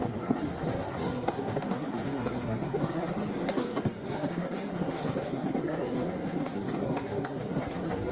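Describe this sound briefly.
Steam-hauled passenger coaches running at speed, with a steady rumble of wheels on the rails and scattered clicks over the track.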